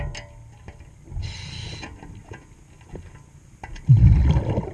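Scuba regulator breathing underwater: a hissing inhale about one and a half seconds in, then a loud, low, bubbling exhale about four seconds in. Light clicks of a metal tool on hardware come between them, and a sharper click with a brief ring comes at the very end.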